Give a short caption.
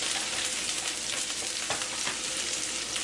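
Sliced onion sizzling in hot oil with garlic and shallots in a nonstick frying pan: a steady frying hiss, with scattered scrapes and taps of a wooden spatula stirring it.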